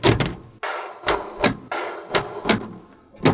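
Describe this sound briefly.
Small magnetic balls clicking and snapping together as they are fitted into a model. The clicks come sharp and irregular in quick clusters.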